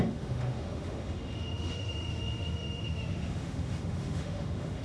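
MRT train carriage heard from inside, wheels running on the rails with a steady low rumble. A short knock comes right at the start, and a thin, high, steady wheel squeal sounds for about two seconds near the middle.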